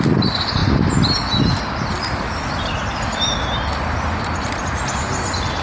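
A flock of feeding redpolls giving a few short, thin, high calls over a steady outdoor hiss. A few soft low thumps sound in the first two seconds, louder than the calls.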